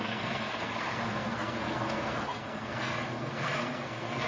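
Pontiac GTO's V8 engine running steadily as the car rolls slowly past at low speed.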